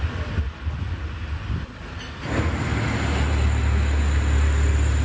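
A low engine rumble, as of a nearby vehicle, that grows louder about two and a half seconds in, with a faint steady high whine above it.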